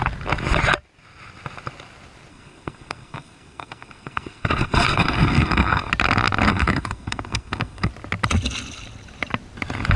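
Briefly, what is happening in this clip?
Three bursts of rustling and knocking handling noise with many small clicks, as a caught bass is held and handled among shoreline rocks and plants.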